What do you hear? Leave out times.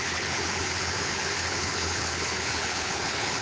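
Heavy diesel machinery running steadily at a constant speed, a continuous mechanical drone with a faint steady whine through it.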